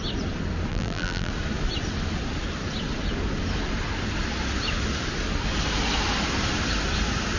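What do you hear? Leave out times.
Steady city street traffic on rain-wet roads.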